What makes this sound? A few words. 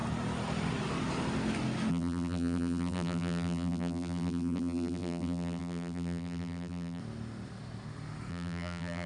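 vehicle engine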